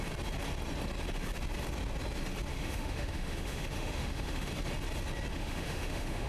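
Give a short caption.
Empty coal gondolas of a freight train rolling past close by: a loud, steady rumble of steel wheels on the rails, with repeated clicks as the wheels cross rail joints.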